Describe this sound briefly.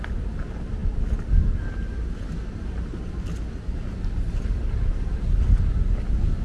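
Wind noise on an outdoor microphone: a gusty low rumble that rises and falls in loudness.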